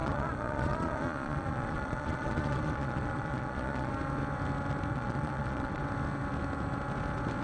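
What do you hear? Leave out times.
Walkera Scout X4 quadcopter's four motors and propellers whining steadily, heard close up from the drone's own onboard camera.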